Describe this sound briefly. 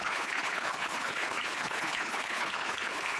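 Crowd applauding: dense, steady clapping that starts abruptly and holds at an even level throughout.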